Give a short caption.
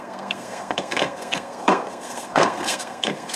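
Plastic trim cover of a Tesla Model 3 front trunk being pressed down by hand, its clips snapping into place: a string of irregular sharp clicks and knocks of hard plastic.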